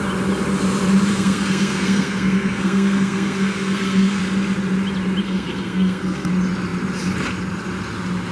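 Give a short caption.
Fire engine's diesel engine running as the truck drives away, a steady low hum and rumble that slowly fades with distance.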